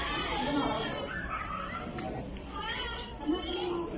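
Indistinct background chatter: several voices talking at once, none clearly, some of them high-pitched, over a low steady hum.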